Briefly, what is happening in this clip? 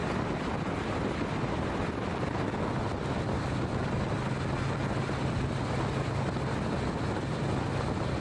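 Honda CTX700N motorcycle's parallel-twin engine running steadily at highway speed, a low drone under a constant rush of wind and road noise.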